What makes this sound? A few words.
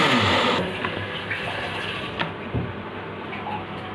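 blender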